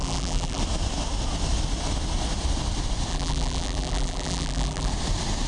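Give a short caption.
Chitrakote Falls on the Indravati River roaring: a steady, loud wash of falling water with a deep rumble underneath.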